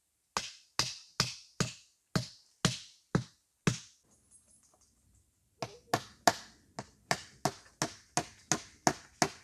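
Hammering on wood with a hand tool: about eight sharp blows at roughly two a second, a short pause, then a quicker run of about fourteen blows.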